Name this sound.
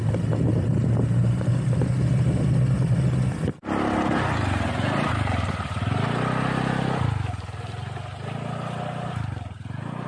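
motorcycle engine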